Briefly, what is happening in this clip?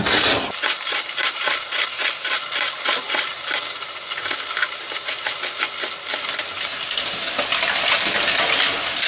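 Small pocket-knife blade slicing an onion into thin half-rings, a quick steady run of taps on a plastic cutting board.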